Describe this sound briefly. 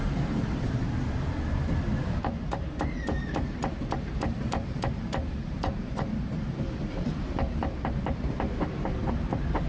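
Steel cleaver chopping roast pork belly on a thick wooden chopping block.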